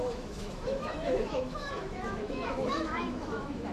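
Indistinct chatter of shoppers' voices, with children's higher voices among them, in a large indoor hall.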